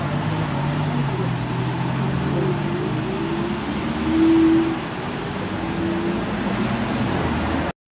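Street traffic: cars driving past on a city road, a steady rush of tyres and engines with a low engine hum. It swells as a vehicle passes about four and a half seconds in, and starts and stops abruptly.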